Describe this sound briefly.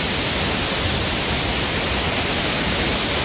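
Waterfall in full spate: a loud, steady rush of white water pouring and crashing over rock.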